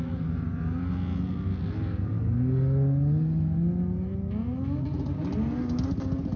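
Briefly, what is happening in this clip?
Car engines revving hard, their pitch climbing in several rising runs over a steady rumble.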